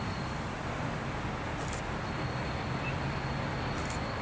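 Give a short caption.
Victorian Railways T class diesel-electric locomotive running at a distance as it approaches, a low steady engine hum under a haze of outdoor noise. A thin steady high insect buzz runs through it.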